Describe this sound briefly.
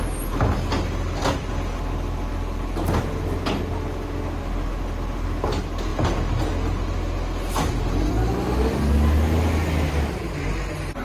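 Garbage truck engine running, with repeated knocks and clanks throughout.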